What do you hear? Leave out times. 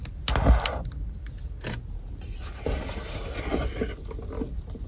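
Rustling, crinkling and tearing, like packaging being handled and opened, with many small clicks.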